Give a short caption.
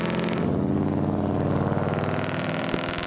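Modified cars accelerating away one after another, engines revving.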